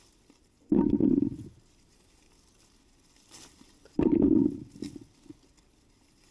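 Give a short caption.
Handfuls of freshly picked currants dropped into a bucket, heard from inside the bucket.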